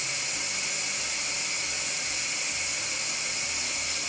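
Cylinder boring machine taking a cutting pass through an engine cylinder sleeve: a steady high hiss of the spindle and cutter at work.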